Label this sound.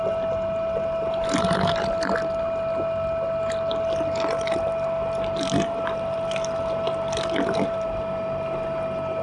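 electric outboard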